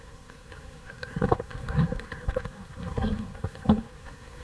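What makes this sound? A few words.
thump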